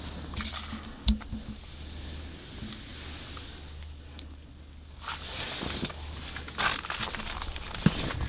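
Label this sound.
zipper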